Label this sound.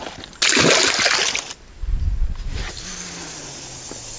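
water splash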